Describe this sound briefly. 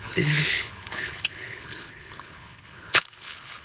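Digging in wet clay.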